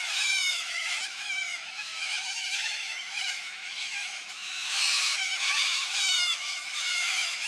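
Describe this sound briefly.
A large flock of corellas screeching, many harsh calls overlapping into a continuous loud din.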